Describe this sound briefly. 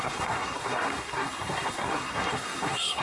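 KTM sport motorcycle ridden slowly: engine running under wind and road noise on the rider's microphone, rising and falling in level.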